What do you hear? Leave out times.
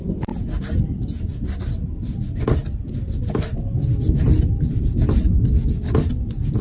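Large knife slicing raw beef on a round wooden chopping block.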